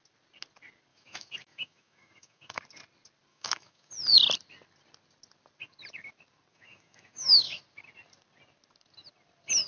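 A bird calling three times, about three seconds apart: each call is a short, faint note that sweeps down in pitch, with small ticks and chirps between.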